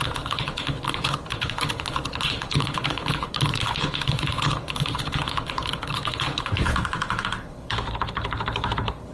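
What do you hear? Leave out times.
Typing on fully lubricated mechanical keyboards.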